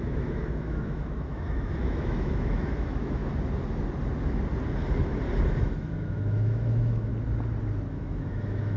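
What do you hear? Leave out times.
A 1986 Peterbilt 359's B-model Caterpillar diesel heard from inside the cab while under way, with a steady drone and road rumble. The engine note steps in pitch several times as the driver works through the gears of the 13-speed transmission.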